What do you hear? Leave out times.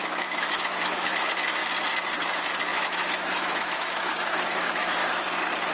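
Farm machinery running steadily: tractor engines and forage harvesters making a continuous loud mechanical drone.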